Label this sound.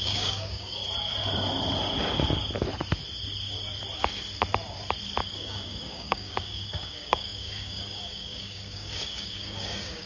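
elephant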